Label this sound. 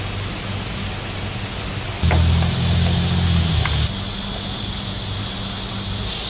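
insects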